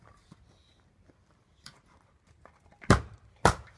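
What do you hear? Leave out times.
An axe splitting firewood on a chopping block.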